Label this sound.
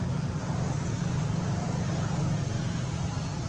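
background noise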